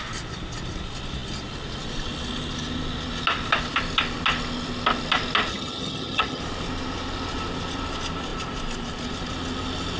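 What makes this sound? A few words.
hammer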